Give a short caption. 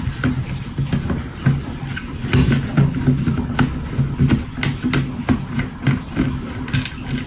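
Irregular small clicks and taps of a hex driver, screws and plastic parts as the servo mounting screws are undone from a Tamiya TL-01's plastic RC car chassis, with a few louder knocks.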